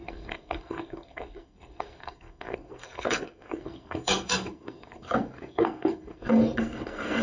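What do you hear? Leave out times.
A person eating spaghetti with chopsticks: chewing and slurping noodles, with chopsticks clicking against a ceramic plate.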